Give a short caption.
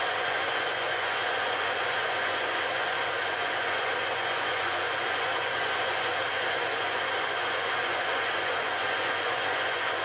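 Metal lathe running steadily under power, its spindle turning a steel arbour in the chuck. The motor and gearing give a constant hum and whine with several held tones that do not change.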